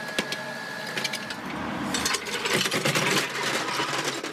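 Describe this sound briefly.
Repeated metal clanking of broken cast-iron scrap pieces dropped into a steel hopper.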